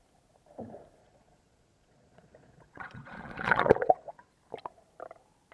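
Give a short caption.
Water sloshing and gurgling around a camera held in the sea at and just below the surface, with scattered crackles and clicks.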